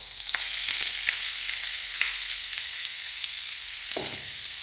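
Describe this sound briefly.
Marinated chicken pieces sizzling in hot oil in a nonstick frying pan. The sizzle starts abruptly as the chicken hits the oil and grows louder, with a wooden spatula knocking and scraping the pan as the pieces are stirred.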